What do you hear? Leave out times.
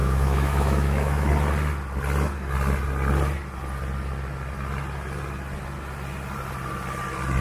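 Tractor diesel engine working under load, hauling a fully loaded soil trolley.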